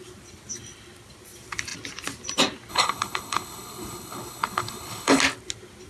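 A hot glue gun and a small paper piece handled on a tabletop: scattered light clicks and rustles, then a sharp knock near the end, the loudest sound, as the glue gun is put down on the table.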